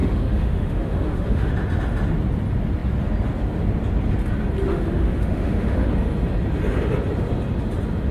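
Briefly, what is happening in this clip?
Freight cars rolling past close by.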